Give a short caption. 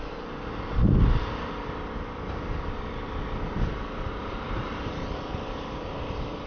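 An engine droning steadily.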